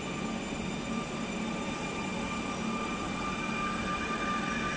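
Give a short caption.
PESA Elf electric multiple unit pulling away from the platform.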